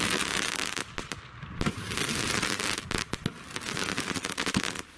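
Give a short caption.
"Eruption" consumer firework cake firing.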